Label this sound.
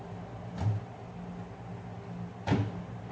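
cooking pot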